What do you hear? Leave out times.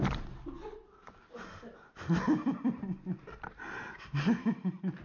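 Men laughing and chuckling.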